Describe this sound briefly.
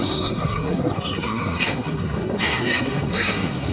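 Wind and engine noise from a moving motorcycle, with vehicle horns tooting in traffic.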